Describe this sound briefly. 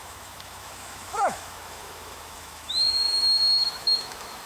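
Gundog handler's whistle signalling a working retriever.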